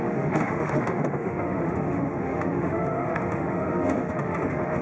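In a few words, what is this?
jet engine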